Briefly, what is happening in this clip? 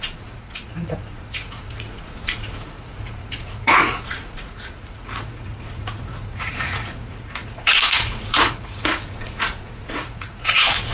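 Close-miked biting and chewing of crispy fried snacks, shrimp crackers and corn fritters, with several bursts of loud crunching separated by quieter chewing.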